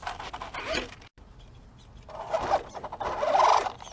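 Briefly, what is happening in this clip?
Traxxas Stampede 4x4 VXL's brushless electric motor whining in repeated short throttle bursts, its pitch rising and falling with each burst, as the truck crawls over rock and gravel.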